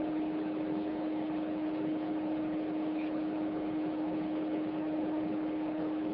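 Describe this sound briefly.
A steady electrical hum, one low tone with fainter overtones, over a constant hiss.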